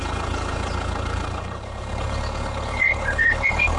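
An engine idling steadily with an even low hum. Near the end a quick run of short, loud, rising chirps sounds over it.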